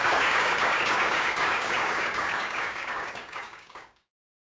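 Audience applauding, dying down near the end and then cut off abruptly.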